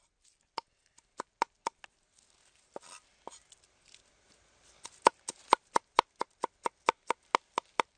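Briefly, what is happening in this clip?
Meat cleaver striking a round wooden chopping block while crushing and mincing garlic cloves.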